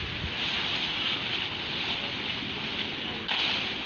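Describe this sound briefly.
Bamboo leaves rustling as they are grabbed and plucked from the clump, over a steady outdoor hiss.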